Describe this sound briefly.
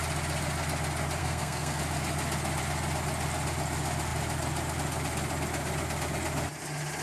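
Olive harvesting machinery, a Volentieri-Pellenc 8050 harvester worked with a Massey Ferguson 3660 GE tractor, running steadily as it passes along the olive hedgerow. A steady engine drone sits under a wide rushing noise.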